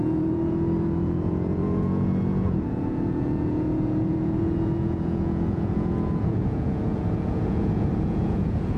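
Car engine heard from inside the cabin while driving on the highway: it pulls up in pitch, shifts up about three seconds in, climbs again more gently, then settles into steady cruising over constant road and tyre noise.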